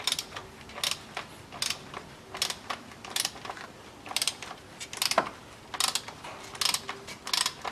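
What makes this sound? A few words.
ratchet wrench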